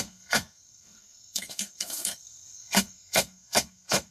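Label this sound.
chopping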